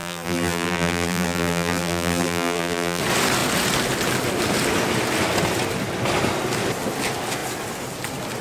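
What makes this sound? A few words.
frying food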